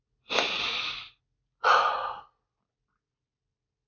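A man breathing heavily: two breaths, a long exhale about half a second in and a shorter breath near two seconds. He is upset and trying to compose himself.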